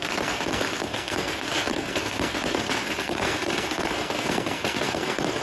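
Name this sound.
fireworks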